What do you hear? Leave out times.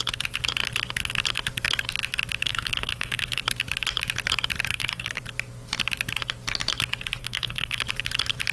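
Steady, rapid typing on an OwLab Voice65 custom mechanical keyboard with a polycarbonate plate, foam-dampened case, lubed and filmed 67g C³ Tangerine V2 linear switches and PBT keycaps.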